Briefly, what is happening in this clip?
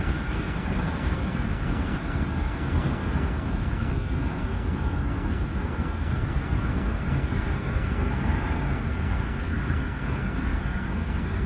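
Electric passenger train running at speed on jointed track, heard from inside.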